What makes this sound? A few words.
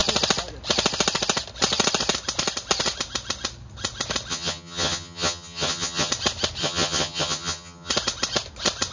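airsoft rifle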